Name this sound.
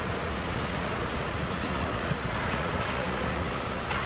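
freight train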